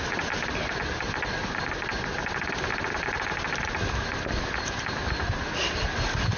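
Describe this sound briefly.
Soft rustling of a cloth bag and dry grass as a northern quoll is let out onto the ground.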